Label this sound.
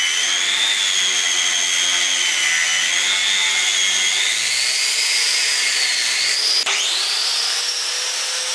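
angle grinder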